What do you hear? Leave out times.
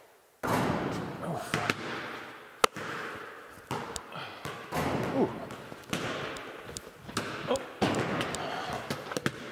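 Basketballs bouncing on a concrete floor and striking the rim and backboard, each hit ringing out with a long echo in a large steel-walled barn.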